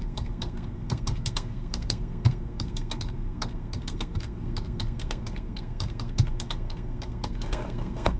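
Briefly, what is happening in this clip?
Typing on a computer keyboard.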